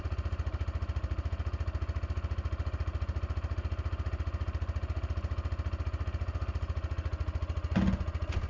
Sound effects > Other mechanisms, engines, machines
Motorcycle Sounds recorded with rode wireless go, mic sticked on to the motorcycle.